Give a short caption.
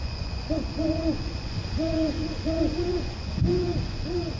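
Burrowing owl giving a run of short, soft hoots.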